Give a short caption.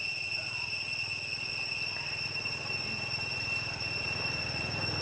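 An insect drones steadily on one high pitch.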